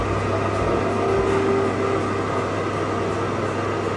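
Steady low hum of machinery with a faint short tone about a second in.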